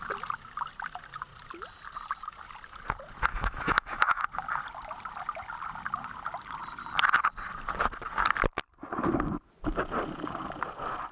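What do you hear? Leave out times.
Camera plunged in lake water: irregular muffled knocks, thuds and gurgles as water moves over the submerged microphone.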